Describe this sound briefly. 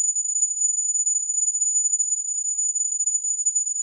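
Pure 6932 Hz sine-wave test tone, a single steady high-pitched whistle at constant loudness.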